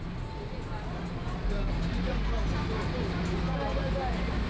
Tonghua St., Da’an Dist., Taipei City - walking in the Street
walking in the Street, Traffic noise, Sound of thunder
Taipei City, Taiwan, 23 July, ~13:00